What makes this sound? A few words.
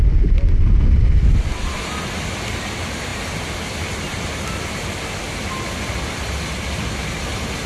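water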